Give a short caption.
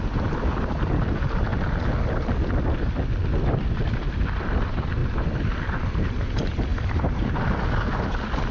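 Wind buffeting the microphone of a camera riding a mountain bike at speed, over the noise of tyres on a loose dirt trail and scattered rattles and knocks from the bike.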